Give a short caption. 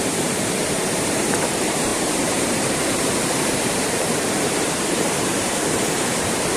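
A river full of water flowing fast: a steady, unbroken rush of water noise with no change in level.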